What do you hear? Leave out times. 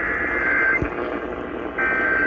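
Emergency Alert System test broadcast on 760 AM played through a CL100 weather alert radio's speaker over AM static.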